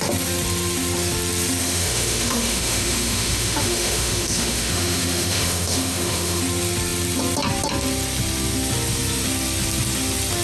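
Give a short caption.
Riced cauliflower, meat and chopped peppers sizzling as they are stir-fried in a wok. Now and then a spatula scrapes and taps sharply against the pan.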